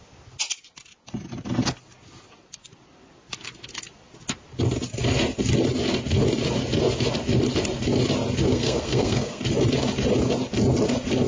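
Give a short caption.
Plastic Spirograph gear wheel rolling around inside a toothed ring, its teeth clicking rapidly while a pen tip scratches on the paper.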